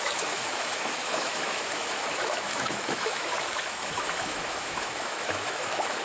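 Lake water lapping and trickling against a rocky shoreline, with a few faint scattered clicks.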